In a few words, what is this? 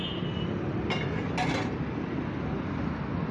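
traffic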